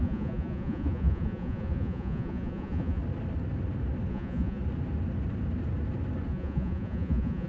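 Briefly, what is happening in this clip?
Boeing 787 Dreamliner's twin jet engines and airflow heard from inside the passenger cabin during the takeoff climb-out: a loud, steady rush of noise, heaviest in the low range, with a faint steady hum under it.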